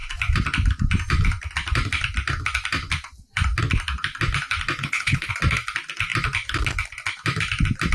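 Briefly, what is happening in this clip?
Custom mechanical keyboard with linear switches and XDA-profile PBT keycaps (Feker FK84T kit, Akko CS Vintage White switches) being typed on. Short runs of keystrokes separated by pauses.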